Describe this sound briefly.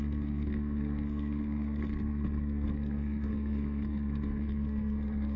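A 2001 North River Sportster jet boat under way, its 240 Sport Jet drive running at a steady drone over the rush of water along the hull.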